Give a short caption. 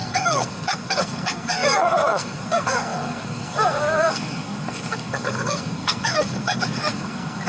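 Boston Terrier whining.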